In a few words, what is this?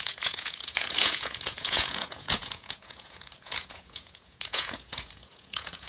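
foil wrapper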